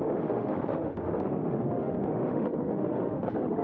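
Wind blowing across the microphone: a loud, steady rush with no let-up.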